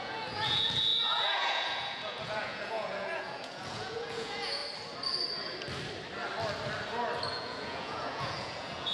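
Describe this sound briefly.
A basketball being dribbled and bounced on a gym court, with indistinct talking and calling from the crowd echoing in the large hall. Several brief high-pitched squeaks come through.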